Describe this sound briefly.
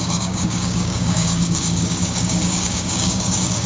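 Fishing boat's engine running steadily: a low, even drone.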